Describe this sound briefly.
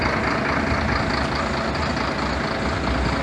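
Bus station ambience: bus engines running.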